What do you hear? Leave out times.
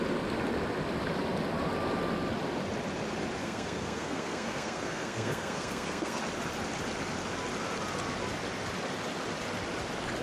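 Shallow mountain stream rushing steadily over rocks, close to the microphone.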